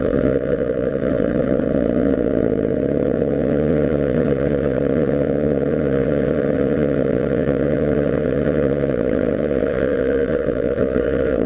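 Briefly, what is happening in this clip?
Kawasaki Ninja ZX-10R SE's inline-four engine running at low road speed, heard on board.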